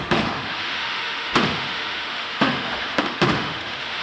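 Aerial firework shells bursting in a closing display: about six sharp bangs, irregularly spaced from a quarter second to a second apart, two close together near the end, over continuous noise.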